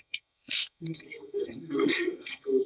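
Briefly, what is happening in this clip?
Someone eating close to a phone's microphone: scattered soft mouth clicks and smacks.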